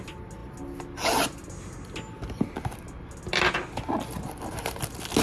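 Trading-card blaster box packaging being handled: a few short rasping scrapes and rubs, with a sharp tap near the end.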